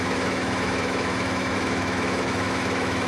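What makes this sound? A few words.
motor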